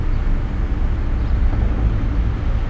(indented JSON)
{
  "title": "Oberhafen, Neukölln, Berlin - industrial ambience",
  "date": "2013-05-30 14:45:00",
  "description": "industrial ambience at Oberhafen, Neukölln, between srapyard and public cleansing service building\n(Sony PCM D50, DPA4060)",
  "latitude": "52.47",
  "longitude": "13.45",
  "altitude": "33",
  "timezone": "Europe/Berlin"
}